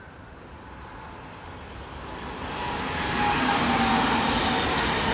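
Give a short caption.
Sydney Trains C set double-deck electric train passing.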